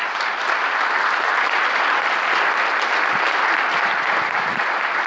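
Audience applauding steadily, many hands clapping together.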